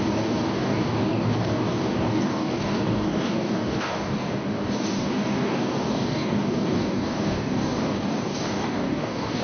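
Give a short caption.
Double-stack container train cars rolling past on a curve: a steady rumble of steel wheels on rail.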